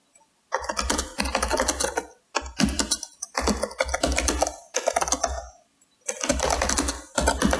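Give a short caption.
Typing on a computer keyboard.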